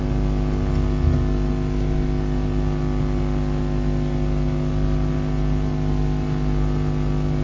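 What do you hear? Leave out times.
Steady electrical mains hum with a faint hiss, from the recording's audio chain.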